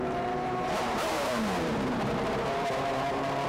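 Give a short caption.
Loud hill-climb race cars accelerating hard uphill, one behind the other.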